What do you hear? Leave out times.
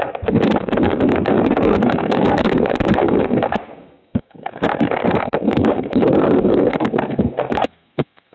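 Heavy, wind-driven rain pelting a Ring security camera, picked up by its own microphone as loud, dense crackling full of sharp drop impacts.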